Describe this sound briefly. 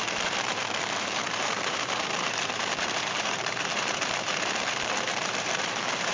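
Top Fuel dragster engine idling on nitromethane: a loud, steady, rough running noise that holds without revving throughout.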